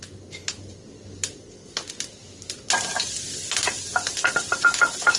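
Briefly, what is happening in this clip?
A few light taps.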